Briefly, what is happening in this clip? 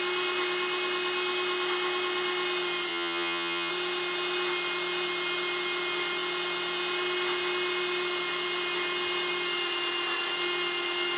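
Drive motor of a Salzgitter FTM 25/6 telescopic mast whining steadily at one even pitch as it runs the mast.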